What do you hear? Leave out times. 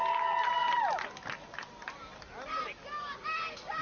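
Distant voices of players and spectators calling out across an open field.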